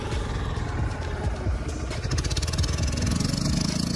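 Boat engine running steadily under way, a low, continuous mechanical drone with a fast pulsing beat.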